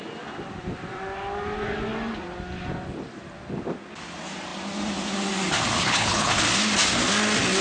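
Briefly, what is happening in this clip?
Rally cars at full throttle on a gravel stage, one after another: each engine revs up and drops back at every gear change, over a wash of loose gravel under the tyres. The sound changes abruptly several times as one car gives way to the next.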